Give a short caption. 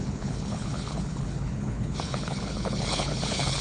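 Steady low mechanical hum over an outdoor rumble.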